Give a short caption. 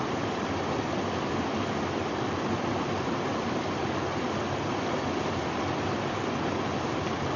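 A mountain stream running with a steady rushing noise.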